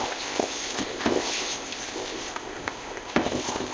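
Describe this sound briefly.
A horse walking, its hooves knocking irregularly, over a steady rush of wind on the microphone.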